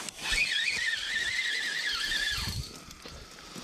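Spinning reel's drag slipping with a wavering high squeal for about two seconds as a large hooked fish pulls line off, then it dies away.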